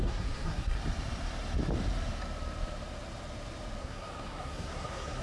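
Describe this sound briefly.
2000 Jeep Cherokee XJ's 4.0-litre Power Tech inline-six idling steadily under the open hood, with a faint steady whine above the engine note.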